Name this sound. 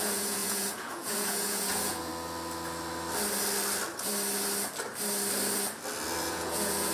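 sewing machine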